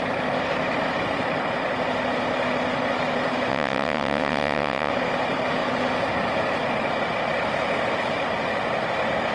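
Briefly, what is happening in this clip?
570-horsepower John Deere 9570RX articulated track tractor running with a grain cart.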